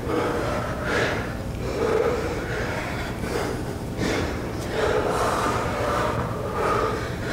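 Short, faint breaths about once a second from people exerting themselves through Russian twists, a seated core exercise.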